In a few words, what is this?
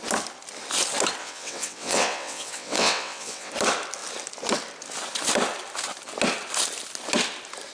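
wood chopping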